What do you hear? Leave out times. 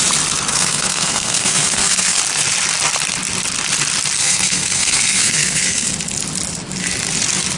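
Thin tissue paper crinkled and crumpled by hand: a dense, continuous papery crackling.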